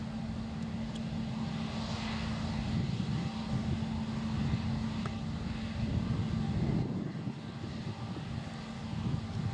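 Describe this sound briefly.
New Holland CR9.90 combine harvester running steadily while harvesting wheat, a continuous engine and threshing drone with a constant low hum.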